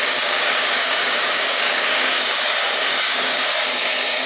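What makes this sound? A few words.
gas torch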